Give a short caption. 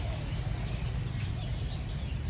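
Rural outdoor ambience: many short bird chirps over a thin, steady insect tone.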